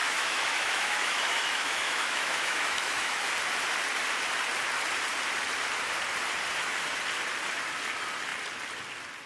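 Crowd applause, a dense steady wash of clapping that fades out over the last two seconds to silence.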